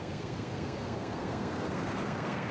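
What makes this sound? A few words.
rushing noise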